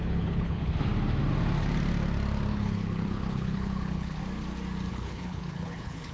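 A motor vehicle's engine running close by as it passes, loudest about two seconds in and fading toward the end.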